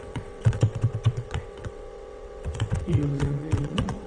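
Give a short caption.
Typing on a computer keyboard: a run of irregular key clicks, with a steady hum underneath.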